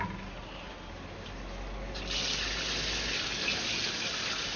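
Tap water gushing over a lobster being rinsed into a steel bowl. The steady splashing hiss starts suddenly a little over two seconds in.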